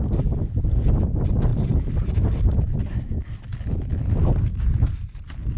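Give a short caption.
Gusting wind on the camera microphone, rising and falling, with footsteps crunching in snow and ski-pole plants as a skier hikes up a ridge on foot.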